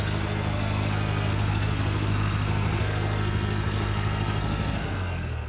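62 kVA diesel generator set's engine running at a steady speed. About five seconds in, its pitch falls and it dies away as the engine runs down.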